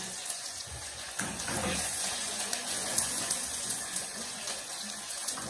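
Onions sizzling steadily in hot oil in an aluminium pot, with a wooden spoon clicking and scraping against the pot as they are stirred.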